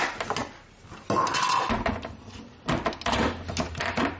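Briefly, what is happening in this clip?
Hard clicks and clatters in several quick runs from a plastic blender jug full of cut cassava being picked up and handled at a stand mixer.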